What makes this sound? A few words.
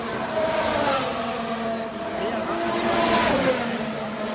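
race car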